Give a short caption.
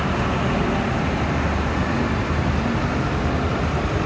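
Steady engine and road noise of trucks and motorcycles passing slowly close by in a procession.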